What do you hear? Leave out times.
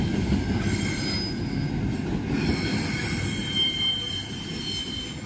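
A freight train's double-stacked container wagons rolling past: a heavy, continuous rumble of steel wheels on rail.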